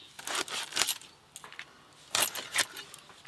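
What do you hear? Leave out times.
Rohu fish being sliced into ring steaks on a boti's curved blade.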